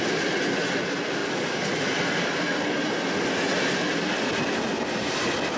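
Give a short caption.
Freight train's loaded container flat wagons rolling past close by: a steady, loud rumble and clatter of wheels on the rail joints, with a faint high ringing over it.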